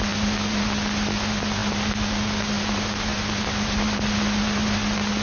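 Steady hiss and a low mains-type hum from an old film soundtrack, with a few faint clicks and crackles. Near the end a louder rush of noise comes in.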